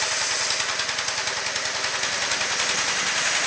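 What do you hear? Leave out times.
Stationary engine with a large flywheel running steadily with a regular knocking pulse, driving a wood band saw by belt with the saw not yet cutting.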